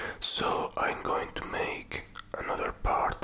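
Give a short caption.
Close-miked ASMR mouth and tongue sounds: wet clicks, smacks and tongue pops in irregular bursts, mixed with breathy, whisper-like sounds.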